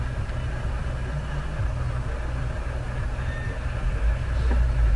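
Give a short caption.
Car running on the road.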